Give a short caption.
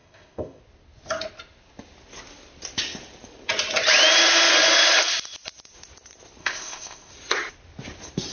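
Hand-tool and power-tool work while jacking up a motorcycle.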